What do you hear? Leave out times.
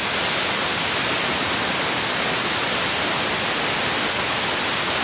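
Dry ice blaster firing through a flat nozzle: a loud, steady hiss of compressed air and dry ice blasting a metal surface.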